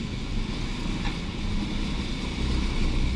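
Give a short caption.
Off-road motorcycle engine running under way over a rough dirt track, with a dense low rumble throughout.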